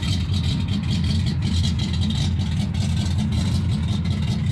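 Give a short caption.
Ford F-150's cammed 351 V8 idling steadily through a new 2.5-inch exhaust with an X-pipe and a Cherry Bomb Extreme muffler.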